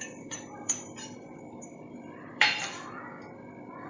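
Stainless steel kitchenware clinking as chopped green chillies are tipped from a small steel bowl into a steel mixer jar: a few light ticks in the first second, then one louder metallic clink that rings briefly, about two and a half seconds in.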